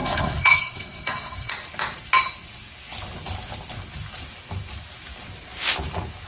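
Diced onion tipped from a bowl into a frying pan of hot oil and butter with a brief rush of sizzle, followed by five sharp, ringing clinks of the bowl and wooden spoon as the last pieces are knocked out. Then faint sizzling and the soft scrape of a wooden spoon stirring the onion in the pan.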